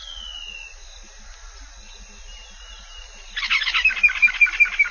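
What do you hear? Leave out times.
African bush ambience: many birds chirping and whistling over a steady high insect buzz.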